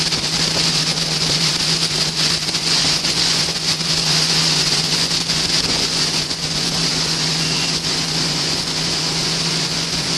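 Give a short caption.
Engine of a wakeboard tow boat running at a steady pitch under the loud rush of its churning wake and wind on the microphone.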